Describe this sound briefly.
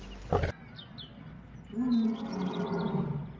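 A male lion roaring in a bout: about seven roars, each falling in pitch.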